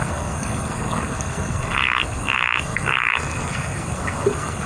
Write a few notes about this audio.
Frogs in rice paddies and irrigation water running in a ditch in Hayashi, Ritto City, Shiga Prefecture Japan. Recorded at about 02:00 on July 16, 2013 with an Audio-Technica BP 4025 microphone and an Olympus LS100 recorder. We can hear low frequency rumble from the Meishin Expressway and Japan Route #1. WLD 2013